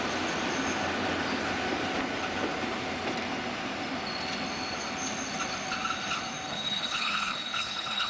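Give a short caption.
Passenger train pulling into a station: a rumble of wheels on rails swells as it approaches and passes.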